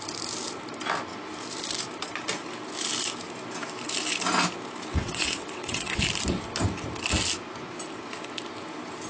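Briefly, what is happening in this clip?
Small metal parts from a dismantled car stereo being handled and dropped.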